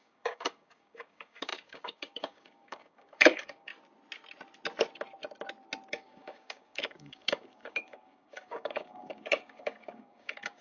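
Irregular sharp clicks and knocks from hands working plastic wiring connectors and parts in a motorcycle's wiring, several a second, with a faint steady tone behind them from a few seconds in.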